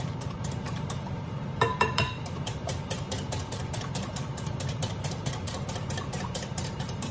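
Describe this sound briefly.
Wire whisk beating eggs in a glass bowl.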